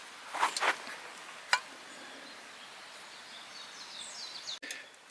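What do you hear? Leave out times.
Clinks and knocks of an aluminium mess tin being handled and set down on a stainless wire grill rack.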